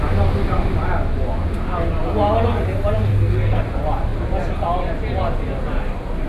Traffic Sound, Noon break, Convenience Store, Workers break